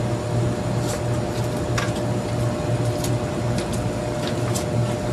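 A steady machine hum that pulses about three times a second, with a few light clicks and taps as a car radiator and A/C condenser are handled.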